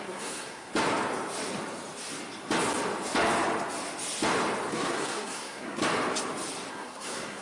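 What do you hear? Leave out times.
Die forging hammer on an automatic knife forging line striking table-knife blanks in a steady rhythm.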